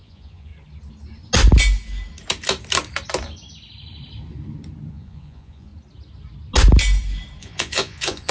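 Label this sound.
rifle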